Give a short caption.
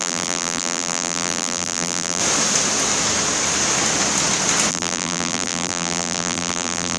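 Torrential rain pouring down steadily, a dense, even hiss.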